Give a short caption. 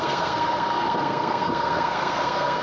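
A motor scooter running along a road, with wind rushing over the microphone and a steady whine.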